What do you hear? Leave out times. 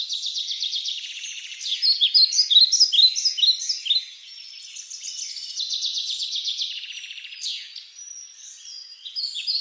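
Songbirds singing.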